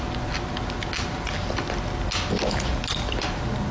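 Close-miked chewing of fruit: soft, irregular wet crunches and mouth clicks, with the loudest few crunches a little past halfway.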